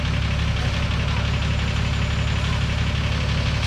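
Off-road 4x4's engine running steadily at low revs, a continuous low rumble with an even pulse.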